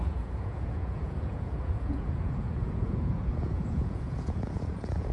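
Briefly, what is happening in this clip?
Steady low outdoor rumble, with a few faint light clicks.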